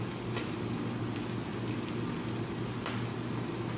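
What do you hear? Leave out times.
Sliced mushrooms sizzling steadily in melted butter in a nonstick frying pan.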